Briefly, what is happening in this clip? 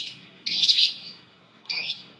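A group of Fischer's lovebirds calling.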